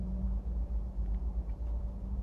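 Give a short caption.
Heavy truck diesel engine idling.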